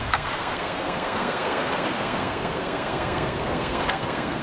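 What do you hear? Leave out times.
Steady rush of river whitewater, with wind buffeting the microphone.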